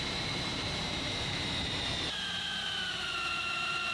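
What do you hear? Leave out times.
Electric power tool running with a high motor whine, changing abruptly several times.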